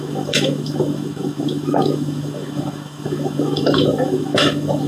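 Thick meatball curry boiling in an aluminium pot: a busy bubbling with a few sharper pops as thick bubbles burst, about half a second, two seconds and four and a half seconds in.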